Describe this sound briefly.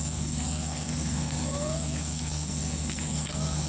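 Tropical rainforest ambience: a steady high-pitched insect drone.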